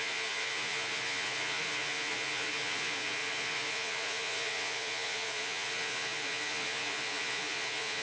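DeWalt band saw running steadily while it cuts through braided 6AN hose at a taped mark: an even motor-and-blade whir with a steady hum under it.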